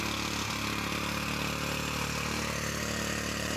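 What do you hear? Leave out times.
Mitsubishi-engined walk-behind rotary tiller running steadily as it tills garden soil. The engine note shifts slightly in pitch a few times as the load changes.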